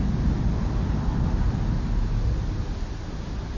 Distant rumbles
Active storm in distance, lots of low rumbles
Olympus LS-12, internal capsules
distant, nature, rumble, storm, summer, thunder, weather